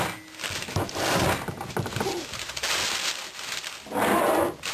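Handling of the 4L80E transmission's oil pan on a newspaper-covered bench: a loud metal knock at the start, then a couple of duller thumps, with newspaper crinkling throughout and a louder rustle a little after four seconds.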